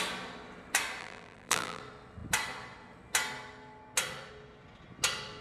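Seven sharp hammer blows on steel, evenly spaced at a little under one a second. Each blow rings briefly and dies away.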